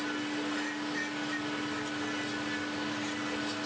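Steady electric machine hum with one strong unchanging tone, from workshop machinery running while the CNC router's spindle stands still.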